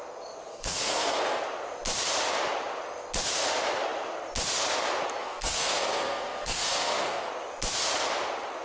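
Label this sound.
rifle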